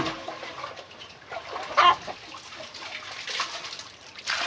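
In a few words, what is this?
pouring water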